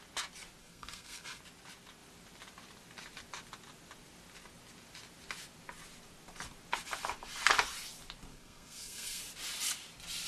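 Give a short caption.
A sheet of paper rustling and sliding on a cutting mat as it is folded and creased by hand, in irregular bursts with a few sharp clicks.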